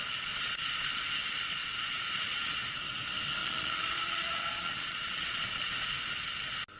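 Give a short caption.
Motorcycle ride heard from a helmet camera: a steady rush of wind and engine noise, with the engine revving up in rising sweeps a few times.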